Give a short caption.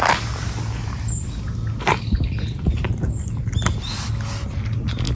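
Two cats eating from bowls: irregular small clicks and crunches of chewing.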